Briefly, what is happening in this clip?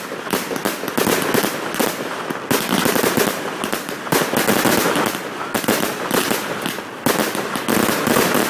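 Aerial fireworks bursting.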